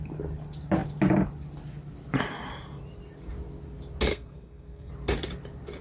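Rainwater dripping: a handful of sharp, scattered drops and taps a second or so apart, over a faint steady low hum.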